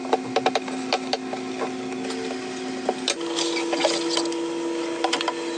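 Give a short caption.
Wood-glue spreading and application on pine 2x4 boards.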